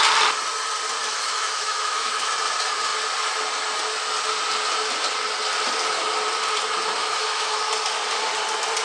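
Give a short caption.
H0-scale model S-Bahn class 420 train running on the layout track: a steady motor whine with clicking from the wheels over the rails.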